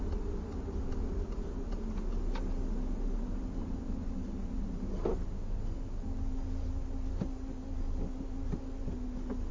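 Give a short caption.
Inside a Peugeot 308's cabin while it is being driven: steady engine and road rumble with a low hum, and a few light clicks now and then.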